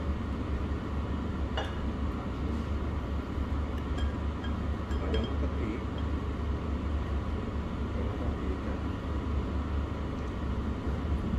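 Restaurant dining room ambience: a steady low hum with a few light clinks of cutlery and dishes.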